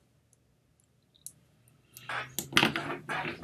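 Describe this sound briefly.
Scattered small clicks of lips smacking and parting over freshly applied liquid lip paint.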